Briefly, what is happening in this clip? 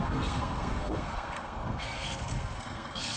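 A passenger car driving past and away down the street.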